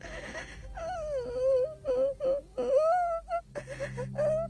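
A young girl's voice crying: long, wavering, wailing sobs that break off and start again.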